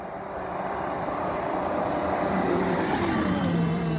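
Jet ski engine running at speed, growing louder, its pitch dipping and then holding steady near the end.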